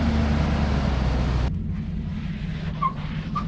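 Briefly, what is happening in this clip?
Off-road SUV engines working on slickrock. First a Land Rover LR3 running under load.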